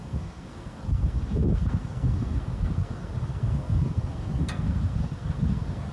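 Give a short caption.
Uneven low rumble of wind buffeting the microphone outdoors, with a few faint clicks scattered through it.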